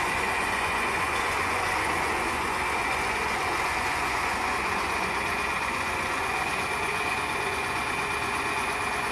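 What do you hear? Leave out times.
John Deere 4020 tractor's six-cylinder engine running steadily while working the front loader.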